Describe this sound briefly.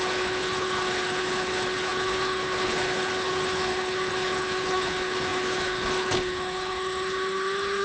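Mini Skywalker's electric motor and pusher propeller whining steadily under a rush of wind noise.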